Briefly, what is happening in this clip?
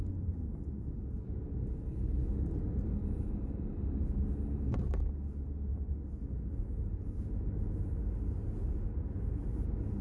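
Car cabin noise while driving: a steady low rumble of engine and tyres on the road.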